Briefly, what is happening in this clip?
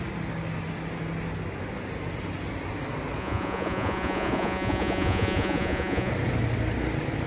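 Road traffic noise.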